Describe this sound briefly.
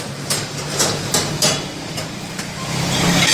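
Metal ladles and spatulas clanking and scraping against karahi woks while chunks of lamb are stir-fried.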